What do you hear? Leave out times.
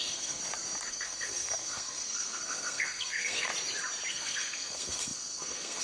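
Steady high-pitched drone of forest insects.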